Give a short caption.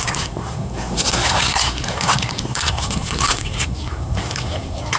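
Pulp egg cartons of eggs being handled and set down on asphalt: about six short bouts of rustling and light clicking, with quiet gaps between.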